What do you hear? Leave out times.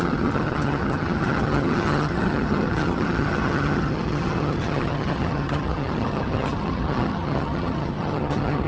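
Sport motorcycle engine running steadily at speed, with heavy wind rush over the microphone.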